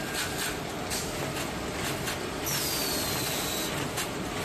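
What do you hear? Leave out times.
Small kitchen-towel rewinding and band-saw log-cutting line running, with steady machine noise, a low hum and frequent mechanical clacks.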